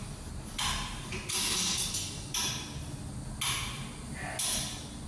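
Five sharp metallic clicks, roughly one a second, each ringing briefly, the second the loudest: a metal window grille being worked into place against an aluminium window frame by hand.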